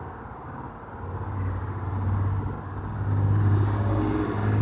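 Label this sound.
vehicle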